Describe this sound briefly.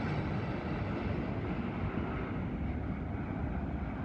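Boeing 757-200 freighter's twin Pratt & Whitney PW2040 turbofans at takeoff thrust through lift-off and climb-out.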